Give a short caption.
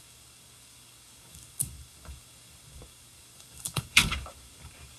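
Baby sulcata tortoises biting and tearing curly kale.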